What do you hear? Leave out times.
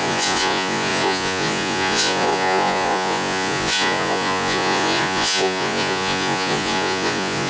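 Kitchen clatter: a clear bowl knocking and rattling against a pot in scattered sharp knocks.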